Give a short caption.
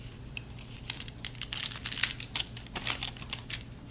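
A chef's knife pressed down through a slab of brownies sitting on parchment paper, the paper and crust crinkling and scraping under each cut.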